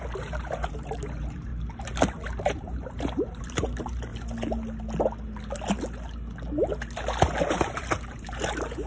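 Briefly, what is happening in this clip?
Shallow water in a plastic kiddie pool sloshing and splashing in irregular bursts as a small dog wades through it, over a steady low rumble.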